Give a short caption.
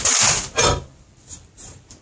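Steel rod with a cleaning rag being pushed and pulled through a reamed rifle barrel's bore, a scraping swish with each stroke, heard as three separate strokes.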